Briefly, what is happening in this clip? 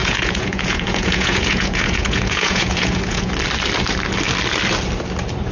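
Plastic packaging crinkling as items are unwrapped from a camera box, with a few sharp knocks of the box and its parts.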